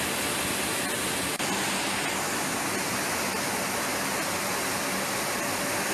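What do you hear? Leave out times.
Loud, steady din of large multi-cylinder diesel generator engines running in a power plant's engine hall.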